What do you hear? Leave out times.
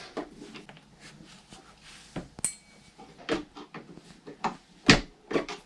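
Scattered light clicks and taps of a small hex driver and metal parts being handled at the stern of an RC boat while the drive shaft's Allen set screw is loosened.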